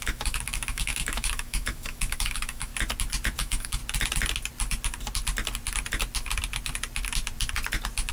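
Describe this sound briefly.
Typing on a stock Keychron C3 Pro mechanical keyboard: unlubricated tactile Keychron Brown switches on a steel plate, under double-shot ABS OEM-profile keycaps.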